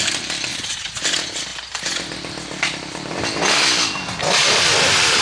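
Gas-powered hedge trimmer's small two-stroke engine running, with a click about two and a half seconds in. It revs up loudly about three and a half seconds in, holds high revs for over a second, then drops back.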